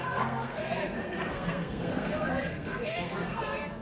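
Overlapping chatter from the audience and band, many voices talking at once in a room. A low held note from the band dies away about half a second in.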